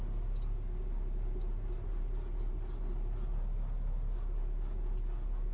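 Peterbilt 389 semi truck's diesel engine running at low speed as the truck creeps forward on gravel, heard inside the cab as a steady, even drone.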